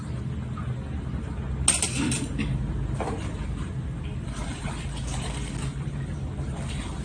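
A metal spoon clinks sharply against a metal cooking pan about two seconds in, ringing briefly, followed by a fainter knock about a second later.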